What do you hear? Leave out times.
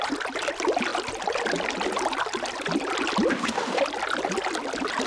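Gentle lake waves lapping, a steady wash of small splashes and trickles with no large breaking swells.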